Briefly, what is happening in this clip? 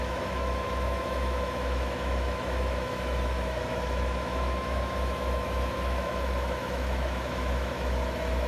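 Massey Ferguson 375 and 385 tractors' four-cylinder diesel engines working hard under load while pulling a rotavator through soil: a steady drone with a throbbing low rumble.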